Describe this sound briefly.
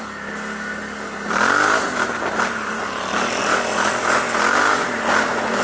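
Can-Am Outlander XXC 1000 ATV's V-twin engine revving under acceleration, its pitch rising and falling over and over as the rider speeds along.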